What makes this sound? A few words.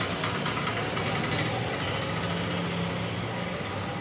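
traffic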